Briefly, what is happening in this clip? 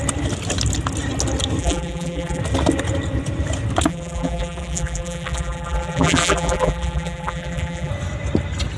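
Wet mud and water sloshing and splatting as thick mud is scooped and thrown with metal bowls, in irregular slaps and knocks.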